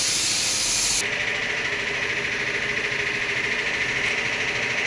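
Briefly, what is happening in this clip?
Compressed-air spray gun hissing steadily as it blasts a mist of liquid, over a low steady hum.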